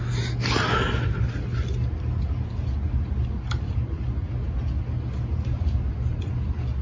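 Ceiling fan running with a steady low motor hum, with a single click about three and a half seconds in.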